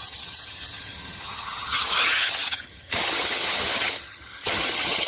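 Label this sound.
steam locomotive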